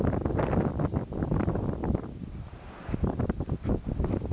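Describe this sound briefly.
Gusty wind blowing across the camera's microphone.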